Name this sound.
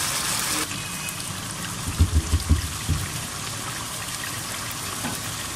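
frying food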